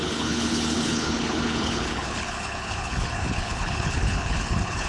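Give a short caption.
Engine of a drilling rig running steadily at a work site.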